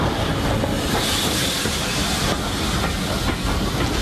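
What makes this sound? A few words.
steam train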